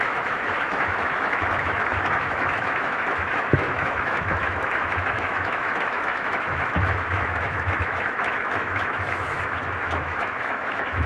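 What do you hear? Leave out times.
Audience applauding at the close of a talk.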